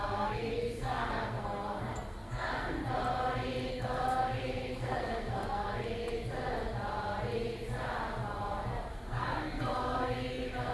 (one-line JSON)
{"title": "Mengjia Longshan Temple, 萬華區, Taipei City - Chant Buddhist scriptures", "date": "2012-11-03 08:39:00", "latitude": "25.04", "longitude": "121.50", "altitude": "9", "timezone": "Asia/Taipei"}